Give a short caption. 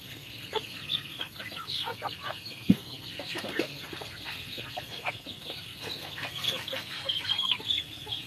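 A flock of young chickens clucking while feeding on grain, with a steady stream of short high-pitched calls.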